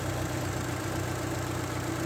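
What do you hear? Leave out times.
Car engine idling steadily with its electrical loads switched off, the alternator charging the battery at about 14.2 volts.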